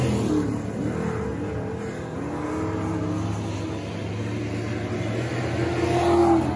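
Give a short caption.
Several dirt-track stock cars racing around the oval, their engines rising and falling in pitch as they accelerate and lift off for the turns.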